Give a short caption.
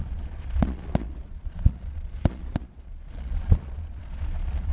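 Aerial fireworks shells bursting overhead.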